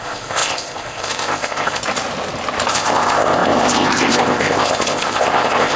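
Mountain bikes coming down a dirt trail: tyres rolling over soil and leaves with a rapid clicking and rattling. The sound grows louder from about two seconds in as the lead rider approaches.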